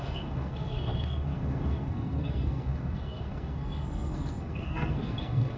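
Road traffic noise: a steady low rumble of passing vehicles, with a brief high squeal about three and a half seconds in.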